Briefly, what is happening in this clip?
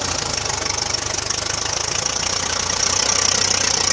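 Sonalika DI 750 tractor's diesel engine running steadily under load as it drags a land leveller through sand.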